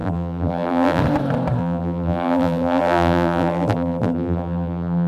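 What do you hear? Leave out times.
Nissan Skyline R33's engine blipped repeatedly in neutral, its pitch rising and falling several times, with a few sharp cracks between blips.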